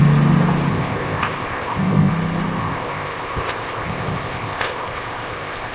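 Minced beef and green tomato slices sizzling steadily in a nonstick frying pan over a gas flame, with a few light clicks from a wooden spatula.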